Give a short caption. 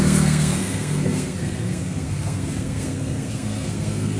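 A man's voice reciting the Quran in long, held notes that step slowly from pitch to pitch, over a steady hiss and low rumble.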